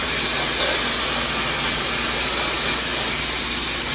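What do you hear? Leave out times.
Aerosol can of pink spray-on hair dye hissing as it is sprayed onto hair, in bursts.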